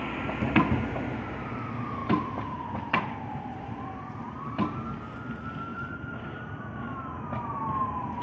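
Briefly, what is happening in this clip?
Fire engine's siren wailing, rising and falling, as it moves off along a street. After a cut, a fire engine's engine runs as it pulls out of the station.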